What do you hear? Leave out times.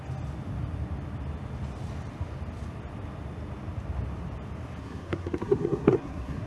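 Motor oil pouring from a plastic quart bottle into a car engine's oil filler neck, over a steady low rumble.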